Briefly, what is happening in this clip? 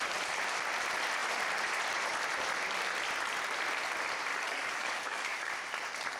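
Theatre audience applauding steadily.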